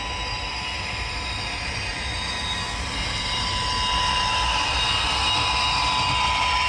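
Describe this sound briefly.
H0 model train running on the layout and coming closer, growing steadily louder, with a steady high whine throughout.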